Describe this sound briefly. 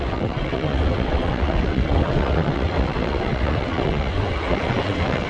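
Steady rumble of wind on the microphone and road noise while riding along a road, heaviest at the low end.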